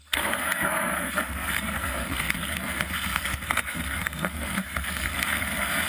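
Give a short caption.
Snowboard sliding and carving over groomed snow, heard from a camera mounted on the board.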